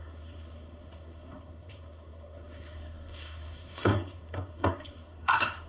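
A low steady hum, then from about four seconds in a quick run of sharp knocks and clinks, the loudest near the end, as kitchen containers and utensils are handled on a countertop.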